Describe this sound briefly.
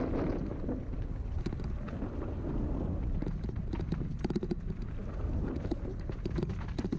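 Wind buffeting the microphone of a camera moving along a rocky dirt singletrack, over a continuous clatter and crunch of loose stones and gravel underneath.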